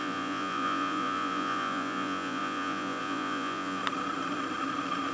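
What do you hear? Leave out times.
PMM 7010 EMI receiver's loudspeaker carrying the Raspberry Pi's narrowband FM beacon channel between voice announcements: a steady hum and hiss with faint whining tones.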